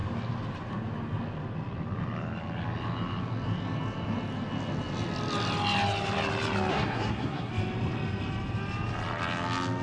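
SAB Comet radio-controlled speed helicopter flying fast passes: the whine of its rotor and drive, falling in pitch as it sweeps past about five and a half seconds in and again near the end.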